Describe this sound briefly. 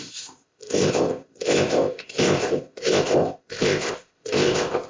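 Kitchen knife slicing through leeks onto a wooden cutting board.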